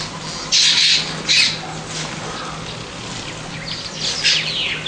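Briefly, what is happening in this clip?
A flock of red-billed queleas at a seed feeder chattering.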